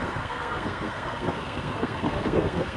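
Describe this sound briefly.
Kenworth truck-and-trailer's diesel engine running under load as the rig moves slowly off, with wind buffeting the microphone.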